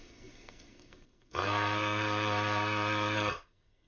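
Electric desoldering gun's built-in vacuum pump switched on for about two seconds, a loud, steady buzzing hum that starts and stops abruptly, sucking molten solder out of a resistor's joint on a circuit board.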